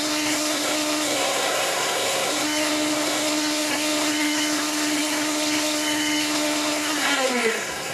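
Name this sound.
blender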